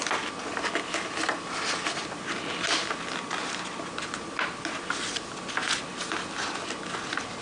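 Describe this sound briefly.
A sheet of origami paper being folded and creased by hand on a tabletop. It crinkles irregularly, with sharp crackles as the folds are pressed flat.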